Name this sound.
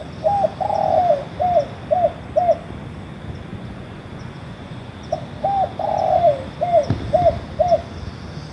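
dove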